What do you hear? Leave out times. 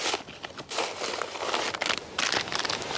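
Hands rummaging in a bait pot for a sandeel: plastic bait packaging crinkling and rustling, with scattered sharp clicks and a few louder knocks.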